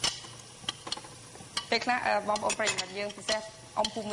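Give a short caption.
Food sizzling in a frying pan.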